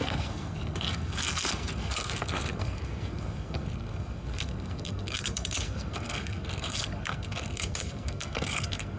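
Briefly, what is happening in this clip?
Dried, dead succulent leaves being stripped off the plants by hand: irregular crisp crackling and rustling with scattered sharp snaps, over a steady low hum.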